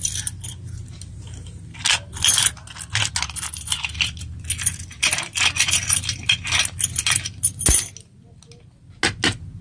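A bunch of keys jangling and a metal padlock clinking as they are handled and set down on a concrete floor: a run of irregular sharp metallic clicks and clinks, the loudest about two seconds in.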